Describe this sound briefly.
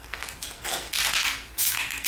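An aerosol can of Testors flat black spray enamel hissing in a series of bursts.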